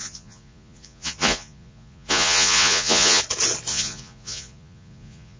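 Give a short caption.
Clear plastic packaging of boxer shorts crinkling as the packages are handled and shifted on a table. The crinkling comes in several bursts.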